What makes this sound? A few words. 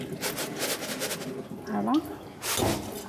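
water tap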